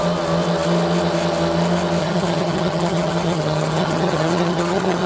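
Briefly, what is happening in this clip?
A tricopter's electric motors and propellers in flight, heard from its onboard camera: a loud, steady buzzing drone whose pitch wavers slightly as the throttle changes.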